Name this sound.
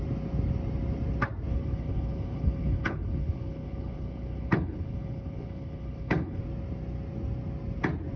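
engine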